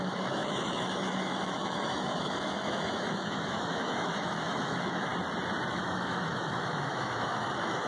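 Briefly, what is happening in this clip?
Steady road traffic noise of motorcycles and auto-rickshaws passing close by, engines running, with no single event standing out.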